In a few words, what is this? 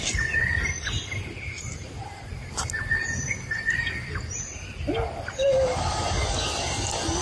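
bird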